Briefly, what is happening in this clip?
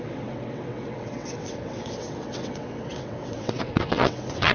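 Baby eastern gray squirrel grooming, licking and nibbling at its front paws close to the microphone: faint hiss.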